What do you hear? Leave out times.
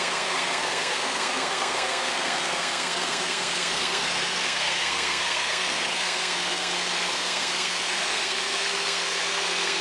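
Steady machinery noise of a food-processing line, a loud even hiss over a low hum, broken by three instant drop-outs.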